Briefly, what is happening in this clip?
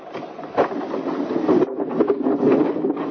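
Forklift engine running steadily.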